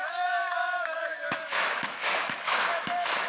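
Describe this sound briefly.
Firecrackers going off in irregular sharp bangs, well over a dozen, over a crowd shouting and cheering.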